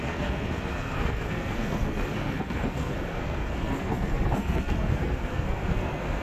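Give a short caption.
Passenger train coaches running along the track, heard from an open coach doorway: a steady rumble of wheels on rails with the clickety-clack of rail joints passing under the wheels.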